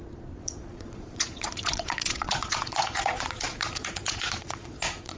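A whisk beating egg and melted butter in a glass bowl: rapid wet clicking and splashing as the wires hit the glass and churn the liquid. It starts about one and a half seconds in and goes for about three and a half seconds, then stops.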